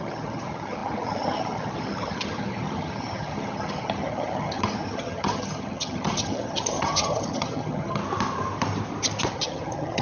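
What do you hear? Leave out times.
Basketball bouncing on an asphalt court as a player dribbles and shoots.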